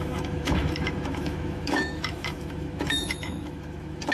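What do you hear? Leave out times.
Cat 966H wheel loader's diesel engine running steadily.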